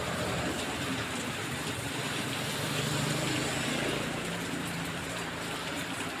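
Heavy rain hissing steadily on a wet road, with a passing motor vehicle's engine hum swelling and fading around the middle.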